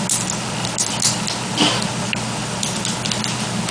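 Scattered light clicks and taps of small metal parts being handled: a screw being set into a detachable clipper blade and a screwdriver brought to it, with one sharper click a little past two seconds in.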